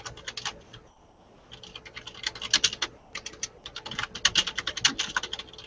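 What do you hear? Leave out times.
Typing on a computer keyboard: quick, irregular runs of key clicks with short pauses between them.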